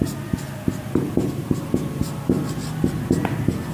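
Marker pen writing on a whiteboard: a string of short, irregular taps and scratches, about two to three a second, as letters are formed.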